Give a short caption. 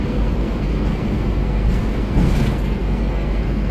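Scania CN230UB bus heard from inside the saloon while under way: the diesel engine runs steadily over road noise, its note shifting slightly with speed.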